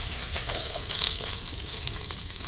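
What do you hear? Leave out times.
Small kotti fish frying in oil in a metal wok over a wood fire, sizzling steadily while a metal spatula stirs and scrapes them with small clicks.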